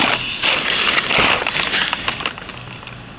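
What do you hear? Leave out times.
Plastic blister packs on Hot Wheels cards clicking and rustling against one another as the cards are flipped through in a cardboard box.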